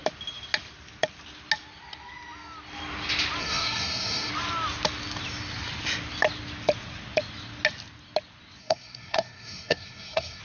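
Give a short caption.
Wooden pestle pounding dried red chili in a mortar.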